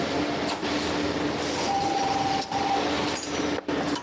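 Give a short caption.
Copper tube cutting and end-forming machine running continuously.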